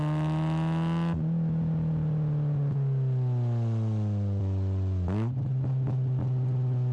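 Exhaust of a Mitsubishi Lancer CE coupe's four-cylinder engine, through a cheap aftermarket cannon muffler with the resonator deleted, heard at the tailpipe while driving. The revs climb, drop away suddenly about one and a half seconds in and sink slowly, rise sharply for a moment near six seconds, then settle.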